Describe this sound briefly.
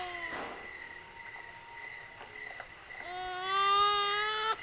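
A young woman sobbing and wailing in several bouts of long, arching cries, over a steady chirping of crickets.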